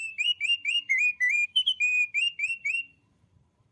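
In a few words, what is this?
thick-billed heleia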